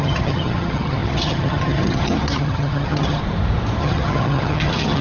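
A few sharp clicks from a claw machine being worked, over a steady low background rumble.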